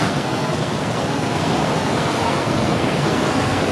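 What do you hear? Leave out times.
Steady, even rushing hiss of outdoor noise.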